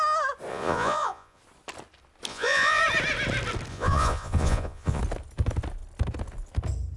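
A horse whinnying several times, then galloping, with fast hoofbeats from about three and a half seconds in.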